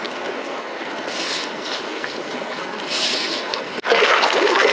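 River current running over rocks in a shallow riffle, a steady rush. About four seconds in it cuts abruptly to louder, closer water babbling and splashing.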